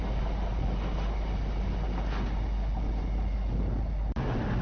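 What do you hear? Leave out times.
Loaded container wagons of a freight train rolling past close by: a loud, steady rumble and clatter of steel wheels on the rails.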